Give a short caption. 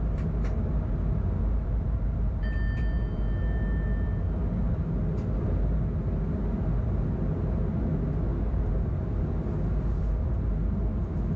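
SNCB AM08 Desiro ML electric multiple unit running at speed: a steady deep rumble of wheels on rail and rushing air.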